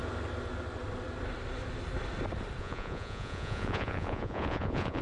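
Strong wind rushing over the camera microphone on a moving motorcycle, over a steady low drone. The buffeting turns into harder irregular gusts about three and a half seconds in.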